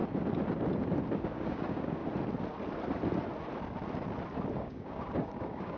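Wind buffeting the microphone: a continuous, gusting low rumble.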